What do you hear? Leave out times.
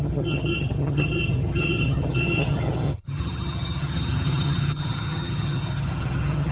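Motorcycle ridden through road traffic: a steady low engine and road rumble. Vehicle horns honk over it.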